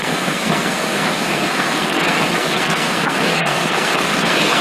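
Steady rushing noise, growing slightly louder toward the end, with a few faint crunches of footsteps on a rocky dirt trail.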